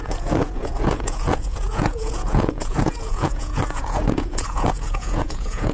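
Crunchy chewing of a mouthful of buckwheat reshaped ice, the packed powdery ice cracking in a quick run of crisp crunches, about two to three a second.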